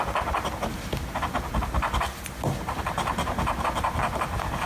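A coin scraping the coating off a scratch-off lottery ticket: faint, quick back-and-forth scratching strokes, with one sharper click a little past halfway.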